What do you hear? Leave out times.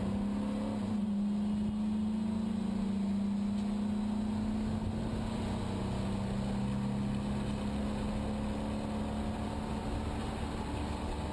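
Race car's engine heard from inside the cabin while lapping a circuit, with wind and road noise.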